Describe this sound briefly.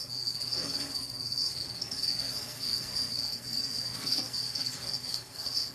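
A cricket chirping steadily in a fast, pulsing high trill, over a low steady hum.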